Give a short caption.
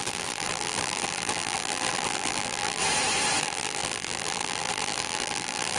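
Band sawmill running, its blade cutting through a large log: a steady, unbroken mechanical noise with a faint constant tone.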